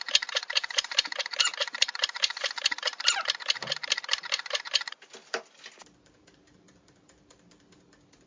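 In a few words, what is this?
keyboard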